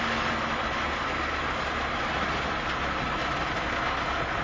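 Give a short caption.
Pronar 82A tractor's four-cylinder diesel engine running steadily while driving, heard loud from inside the cab.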